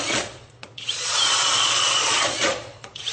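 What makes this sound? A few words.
power drill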